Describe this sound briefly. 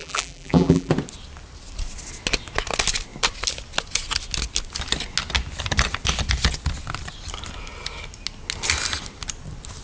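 Handling noises at a workbench.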